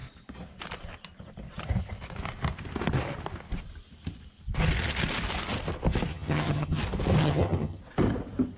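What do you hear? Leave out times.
Cardboard shipping box being handled and torn open by hand: scattered thunks and clicks with short bursts of rustling and tearing.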